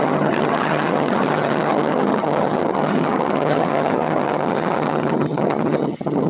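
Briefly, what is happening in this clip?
Thunder Tiger Raptor 50 nitro RC helicopter with a multi-blade main rotor.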